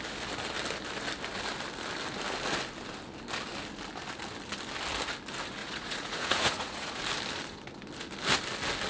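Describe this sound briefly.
Clear plastic bag crinkling and rustling as it is handled and pulled off a cap.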